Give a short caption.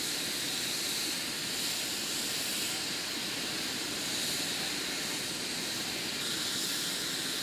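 Eurocopter EC145 air-ambulance helicopter idling on the ground, its twin turbines running and main rotor turning: a steady, high turbine whine over the even rush of the rotor.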